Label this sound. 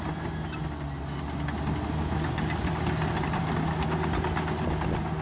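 bulldozer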